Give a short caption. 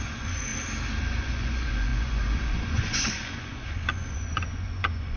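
Fire engine's diesel engine running as the truck pulls out and gets under way, with scattered rattles and clicks.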